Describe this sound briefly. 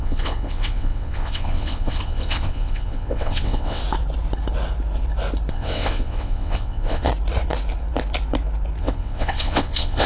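Close-up chewing and crunching of a mouthful of rice with crunchy dried radish strips.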